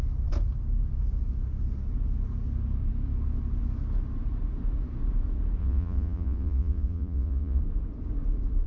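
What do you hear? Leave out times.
Car driving.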